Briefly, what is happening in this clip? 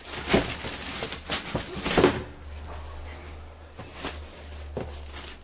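Plastic mailer bag of thin low-density polyethylene crinkling and rustling in irregular bursts as it is cut open with a kitchen knife and pulled apart, with sharper crackles now and then.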